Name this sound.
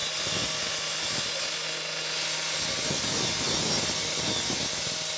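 cut-off saw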